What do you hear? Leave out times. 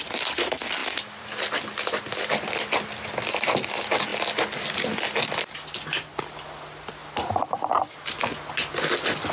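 Slime being kneaded, stretched and pressed by hand, making a dense run of small clicks and pops.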